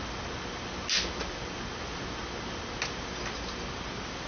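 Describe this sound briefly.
Sharp clicks of front-panel switches on rack-mounted studio processors being pressed one unit at a time.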